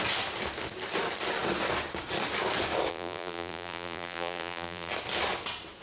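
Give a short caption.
Serrated bread knife sawing lengthwise through a crisp-crusted spelt baguette on a wooden cutting board: many quick strokes with the crust crackling.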